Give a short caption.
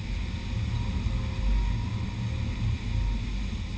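Wind buffeting the microphone with an uneven low rumble, over a steady wash of surf on the beach.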